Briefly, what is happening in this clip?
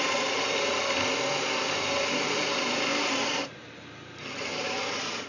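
Cordless drill boring a hole through particleboard, the motor running under load with the grinding of the bit cutting into the board.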